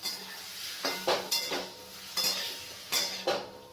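A spatula scraping and knocking against a metal kadhai as raw chicken pieces are stirred in hot oil, about two strokes a second at an uneven pace, with a frying sizzle underneath.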